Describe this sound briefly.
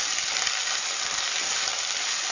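Drumstick leaves frying with shallots and dried chillies in hot oil in a steel kadai: a steady sizzling hiss, with a few light scrapes and ticks from a wooden spatula stirring them.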